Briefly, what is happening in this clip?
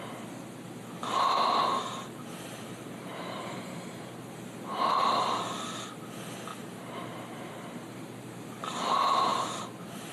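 Open-mouth snoring in sleep.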